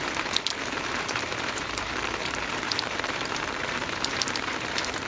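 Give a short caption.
Soft, steady rain: an even hiss of rainfall with many small drop ticks scattered through it.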